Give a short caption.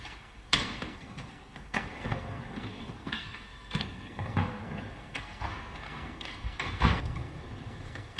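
Skateboards rolling and landing on ramps: an irregular series of thuds and sharp board slaps and clacks over the rolling noise of the wheels.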